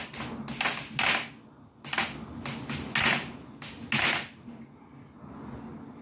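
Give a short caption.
High-voltage sparks from a 200 kV voltage multiplier arcing.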